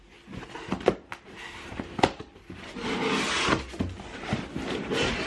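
Cardboard shipping box being handled and opened by hand: several sharp knocks and scrapes of the cardboard, with a rough rustling-scraping noise lasting about a second a little after the middle.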